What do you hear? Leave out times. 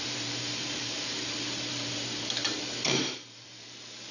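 Steady electric hum of shop machinery around a cam grinder.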